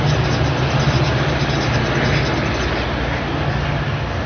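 Two Metra F40PH-3 diesel-electric locomotives, each with an EMD 16-645 two-stroke V16 engine, working hard to push a departing commuter train: a steady deep engine drone mixed with rolling rail noise.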